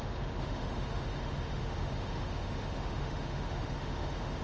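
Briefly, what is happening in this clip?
A heavy engine running steadily, a continuous low drone.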